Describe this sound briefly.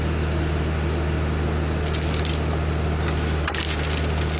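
Skogsjan forestry harvester's diesel engine running steadily at constant speed.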